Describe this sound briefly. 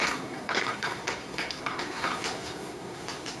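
Crinkling and rustling of a small plastic packet of jerky cure being opened and handled.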